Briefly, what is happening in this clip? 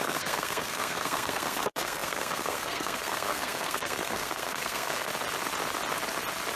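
Steady rain falling, an even hiss with no change in strength.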